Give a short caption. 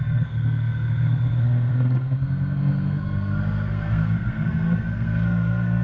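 Triumph motorcycle engine running hard at track speed, its pitch rising and falling several times as the revs change through the corners, with steady wind and road noise at the bike-mounted camera.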